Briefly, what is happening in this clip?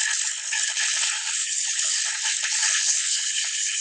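A wood lathe spinning a segmented walnut-and-resin bowl while a round cutter scrapes its inside, a loud continuous rasping cut with a rapid even pulse.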